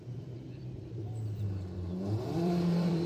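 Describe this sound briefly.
Rally car engine approaching at speed and growing louder.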